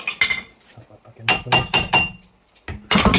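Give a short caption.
Metal clinks and rattles of a car's front brake pad and caliper being handled and worked loose.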